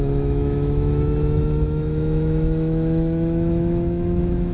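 Honda CBR600RR's inline-four running loud through a nearly unbaffled Two Brothers aftermarket exhaust. The revs climb slowly and steadily as the bike pulls in one gear.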